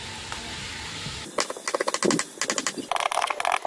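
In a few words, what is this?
frying meat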